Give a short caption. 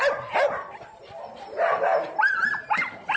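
Several dogs barking and yipping as they play together, a near-continuous run of short, overlapping calls that rise and fall in pitch.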